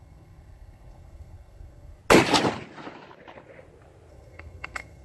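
A single shot from a scoped .308 rifle about two seconds in, its report echoing and dying away over about a second and a half. A few light clicks follow near the end.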